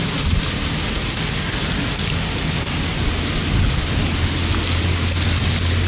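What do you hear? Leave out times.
Thin plastic gloves crinkling and small pearls clicking as they are picked out of an opened freshwater pearl mussel and gathered in the palm.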